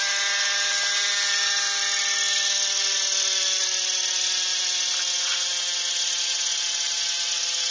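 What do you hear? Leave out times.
JR Propo Venture 50 nitro RC helicopter hovering: the high whine of its two-stroke glow engine over the hiss of the spinning rotor blades.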